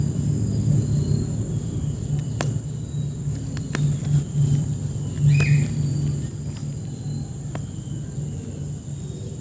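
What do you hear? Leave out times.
Steady high-pitched drone of insects, with a few scattered soft clicks as a knife cuts into the soil around the base of the stem.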